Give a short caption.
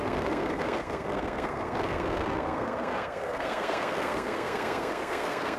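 Skateboard wheels rolling fast on asphalt with wind buffeting the microphone: a loud, steady rush with no letup.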